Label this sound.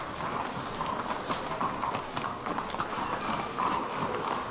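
film soundtrack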